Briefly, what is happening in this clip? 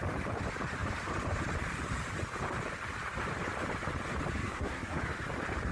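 Wind buffeting a phone's microphone in uneven gusts, over a steady low rumble of road traffic on a bridge.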